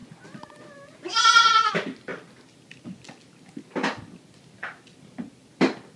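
A young goat kid bleats: a faint wavering call, then a loud bleat of nearly a second about a second in. Several short knocks and taps follow.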